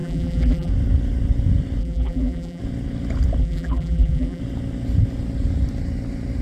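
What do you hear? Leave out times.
A motor running steadily with a low, even hum.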